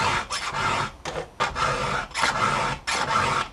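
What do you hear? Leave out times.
Round chainsaw file rasping across the cutters of a skip-tooth saw chain in steady, repeated strokes: a quick touch-up sharpening of teeth dulled from cutting near rocks.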